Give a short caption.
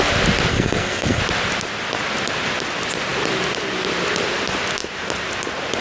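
Rain falling.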